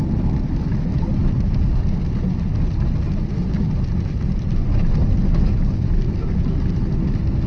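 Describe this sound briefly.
Steady cab noise of a semi truck driving on a rain-wet highway: a low engine and road rumble with the hiss of tires on wet pavement and rain.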